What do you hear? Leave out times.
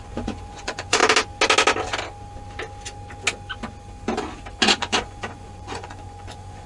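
Sped-up sound of old wooden subfloor boards being pried up and knocked loose with a bar.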